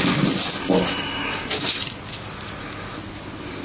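Objects being handled on a workbench: a single sharp knock about a second in and a brief rustle or scrape near two seconds, then quiet room tone.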